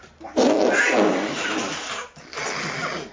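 A man blowing raspberries against a baby's tummy: a long spluttering raspberry about half a second in, then a shorter one near the end.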